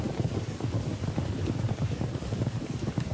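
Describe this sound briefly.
Thunderstorm.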